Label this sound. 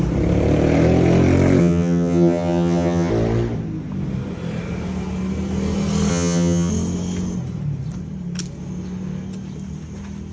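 vehicle engine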